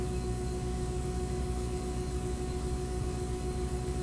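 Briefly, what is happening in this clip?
Steady electrical hum and hiss with a few fixed tones, unchanging throughout and with no programme sound: the noise floor of a blank stretch of the recording.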